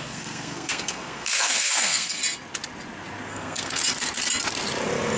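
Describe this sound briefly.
Cordless power tool run in a series of short bursts, its motor whining up and down each time, as it undoes the bolts of a steel motorcycle crate frame. Street traffic passes before and after.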